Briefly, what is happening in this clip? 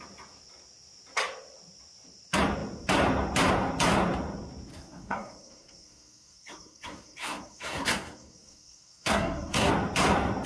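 Cordless impact driver driving screws through corrugated metal roofing sheet into timber, rattling in three spells.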